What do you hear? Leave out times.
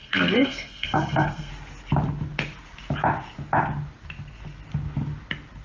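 Plastic fondant smoother and hands rubbing over fondant on a cake and knocking against its glass plate: a run of short, irregular taps and scrapes.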